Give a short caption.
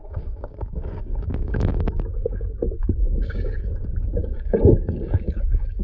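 River water sloshing and splashing around a person wading and groping through the muddy bottom.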